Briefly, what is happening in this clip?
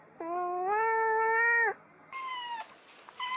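Kitten meowing repeatedly.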